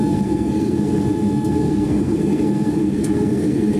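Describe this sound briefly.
Boeing 787-9 cabin noise while taxiing after landing: a steady low rumble of engines at idle and air handling, with a faint steady whine above it and a few light clicks.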